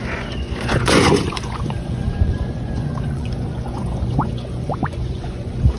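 A plastic toy monster truck splashes into a swimming pool in one short, loud splash about a second in, followed by faint water trickling.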